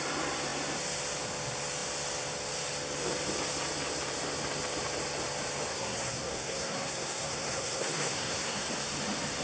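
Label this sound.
machine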